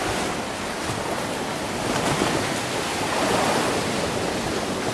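Lake Superior waves washing against the rock shore in gentle swells, with wind buffeting the microphone.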